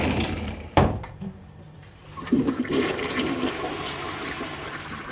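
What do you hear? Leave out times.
Toilet flushing.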